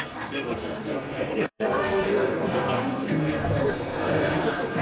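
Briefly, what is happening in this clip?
Many people talking at once in indistinct, overlapping chatter, with no single voice standing out.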